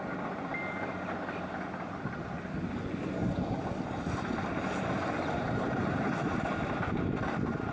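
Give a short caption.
Kubota DC-70 combine harvester's diesel engine and threshing machinery running steadily while it cuts rice.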